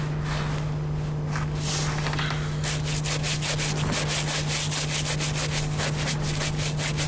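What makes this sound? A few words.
shoe brushing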